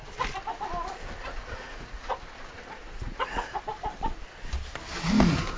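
Domestic hens clucking in short runs of quick clucks, mixed with scattered knocks and rustling from someone moving among them.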